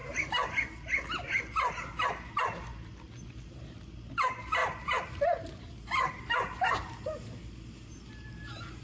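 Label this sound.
dog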